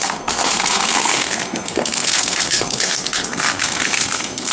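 Clear plastic film crinkling and crackling as it is handled and folded around a cardboard phone box, a dense, continuous run of rustles.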